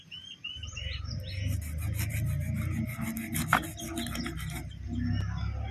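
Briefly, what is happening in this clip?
A knife scraping and cutting fish on a board in quick rough strokes, after a low rumble with birds chirping faintly.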